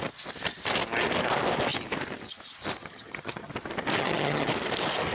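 Wind buffeting the microphone: a rough, gusty noise that swells and dips repeatedly.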